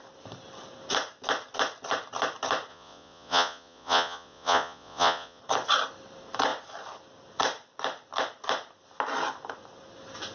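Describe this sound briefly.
Kitchen knife chopping an onion into small dice on a plastic cutting board.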